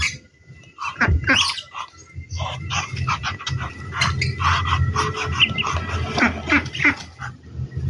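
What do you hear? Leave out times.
A flock of ducklings peeping in many short, high calls over a low rumble.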